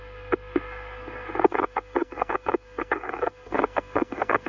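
Radio static on the space shuttle air-to-ground communication loop as the downlink from Columbia breaks up and contact is lost. A short loud burst of static at the start, then a low hiss with a faint steady tone, then irregular clicks and crackles from about one and a half seconds in.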